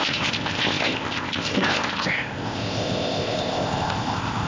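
A small white perch thrashing on the line at the water's surface, a quick run of sharp splashes for about two seconds, then a steady soft hiss.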